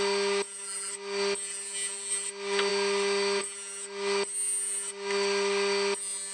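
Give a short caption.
Electric saw-blade sharpener's grinding wheel grinding the teeth of a circular saw blade one tooth at a time.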